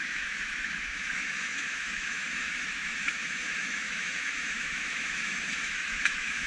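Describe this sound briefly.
Whitewater rapid: a steady rushing of water pouring over rocks.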